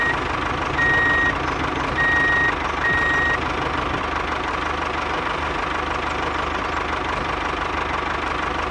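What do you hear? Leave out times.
Tractor engine running steadily with a knocking beat.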